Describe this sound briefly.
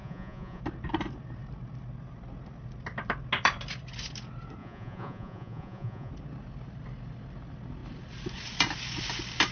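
Food sizzling in hot oil in a frying pan.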